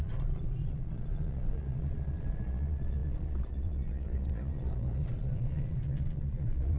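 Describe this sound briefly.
Cabin noise inside a moving coach: a loud, steady low engine drone and road rumble, the engine's hum shifting a little in pitch.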